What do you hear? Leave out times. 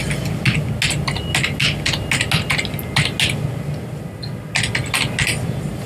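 Typing on a computer keyboard.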